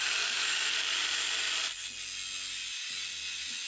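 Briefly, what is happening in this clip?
Angle grinder cutting through a metal seat rail.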